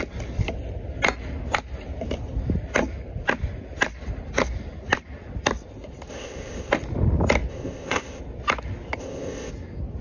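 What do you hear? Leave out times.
A 420HC steel fixed-blade clip point hunting knife chopping into a small piece of hard wood.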